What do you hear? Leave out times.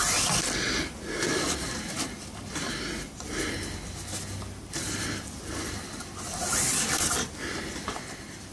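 Nylon paracord strands rubbing and swishing as they are threaded through a weave and pulled by hand, in faint irregular bursts.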